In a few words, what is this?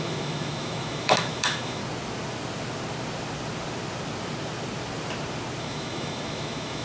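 click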